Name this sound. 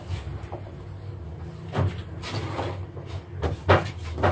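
cleaning knocks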